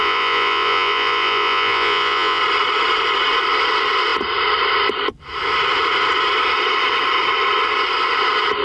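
Ranger VR-9000 multimode CB radio receiver giving out a steady rush of static from the 11-meter band as it steps from channel to channel through the uppers. The hiss drops out sharply for about half a second partway through.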